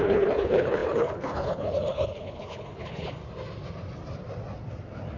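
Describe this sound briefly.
Military jet passing overhead.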